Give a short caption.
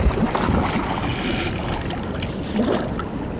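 Shallow water splashing and lapping at a rocky shoreline, with scattered small knocks of handling noise and indistinct voices in the background.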